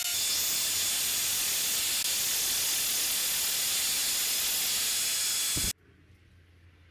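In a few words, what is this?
angle grinder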